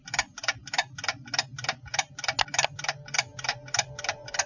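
Clock ticking steadily, about four ticks a second, with two sharper clicks near the middle.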